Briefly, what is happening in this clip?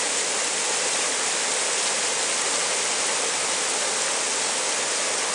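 Whitewater rapids rushing steadily over rock ledges in a creek.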